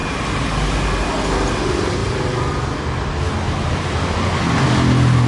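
Steady road traffic noise, with a vehicle passing louder about four and a half seconds in.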